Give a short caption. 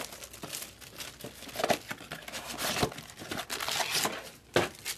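Plastic shrink wrap being torn off sealed trading card boxes and crumpled by hand: irregular crinkling and tearing with sharp crackles.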